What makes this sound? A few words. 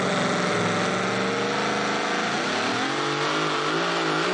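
pulling truck engine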